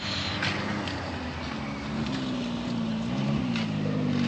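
Snowmobile engine running at low speed, starting abruptly less than half a second in; its pitch rises and dips slightly near the middle and it grows a little louder.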